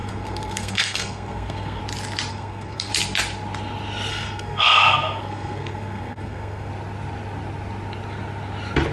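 Roasted chestnut shells cracking as they are peeled by hand: a few sharp cracks in the first few seconds and a louder, longer crunching rustle about five seconds in.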